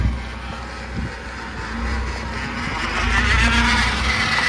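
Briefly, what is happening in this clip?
Tata Punch CNG's three-cylinder engine and tyres as the car drives slowly past close by on a dirt track.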